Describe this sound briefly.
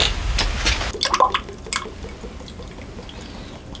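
Water dripping and a drinking glass handled at a bathroom sink.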